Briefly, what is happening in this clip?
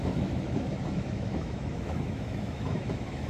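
British Rail Class 03 diesel shunter D2084 passing at low speed with a rake of coaches.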